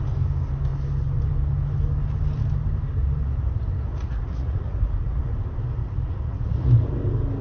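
Steady low rumble inside the cabin of a GWM Haval H6 plug-in hybrid SUV creeping slowly while being reversed into a parking space, with a few faint clicks.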